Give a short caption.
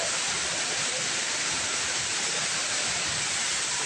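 Steady rushing of a tall indoor waterfall, the Rain Vortex at Jewel Changi, crashing into its pool.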